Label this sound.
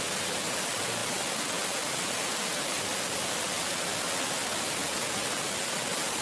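stone saw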